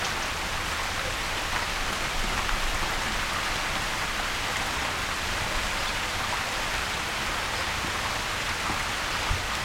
Zmeyovo, Bulgaria - Rain in the village of Zmeyovo
A short rain shower in the quiet village of Zmeyovo. Recorded with a Zoom H6 with the X/Z microphone.
Бългaрия, 25 May 2021